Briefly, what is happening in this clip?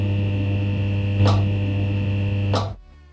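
Electrical buzz of a neon sign.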